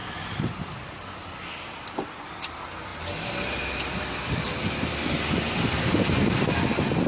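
Car driving along a street, its engine and road noise heard from inside the cabin, a little louder from about three seconds in.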